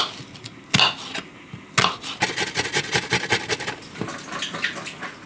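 Kitchen knife cutting a shallot on a wooden chopping board: three sharp separate cuts about a second apart, then a quick run of chops that grows fainter and dies away.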